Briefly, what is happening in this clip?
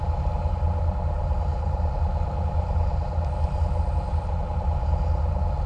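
Engine of a small catamaran cruiser running steadily while the boat is under way, a low rumble with a steady hum above it.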